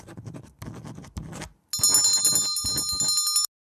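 Pen scratching on paper in short writing strokes for about two seconds, then a bright ringing chime for about a second and a half that cuts off suddenly.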